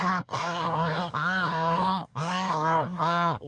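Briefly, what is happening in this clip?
A flock of domestic geese honking loudly, with many calls overlapping in a near-continuous din.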